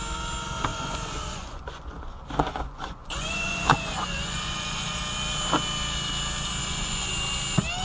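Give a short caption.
Cordless drill with a right-angle drive and long bit turning a wire-out winder, reeling the cutting wire through the windshield urethane.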